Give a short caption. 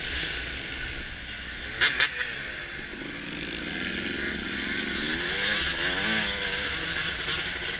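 2005 Suzuki RM250's single-cylinder two-stroke engine revving hard under race throttle, its pitch climbing and falling again and again through the gears over a steady rushing noise.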